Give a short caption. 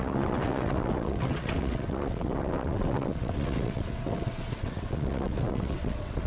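Liebherr 934 crawler excavator working.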